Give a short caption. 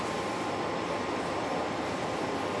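Hydraulic power pack's pump running steadily under load, pushing a hydraulic cylinder's ram out during a pressure test, with a faint constant whine over the noise.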